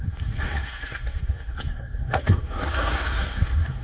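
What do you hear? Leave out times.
Water sloshing and splashing around a small fishing boat, with a few sharp knocks against the boat, over a steady low rumble.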